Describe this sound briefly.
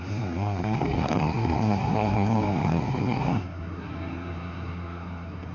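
A man snoring loudly on his back with his mouth open.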